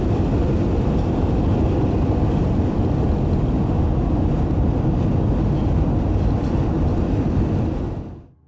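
Steady road noise heard from inside a car driving at highway speed, heaviest in the low end, fading out near the end.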